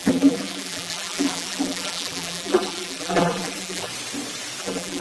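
Boiled potato cubes sizzling in hot oil in a frying pan while a spatula stirs them, with a few louder scrapes and knocks of the spatula against the pan.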